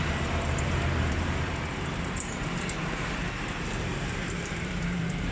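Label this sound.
liquid trickle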